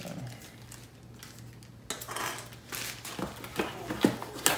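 Camera box contents being handled: little sound at first, then, from about two seconds in, soft rustling and a run of small sharp clicks and taps, the sharpest near the end.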